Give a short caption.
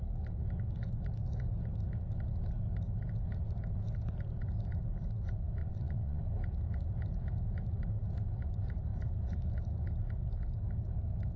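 Wind rumbling steadily over the microphone of a camera riding on a moving bicycle, with tyre noise on a wet road.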